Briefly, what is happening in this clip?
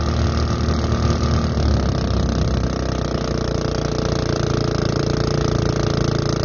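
Small boat motor running steadily as a flat-bottom jon boat travels.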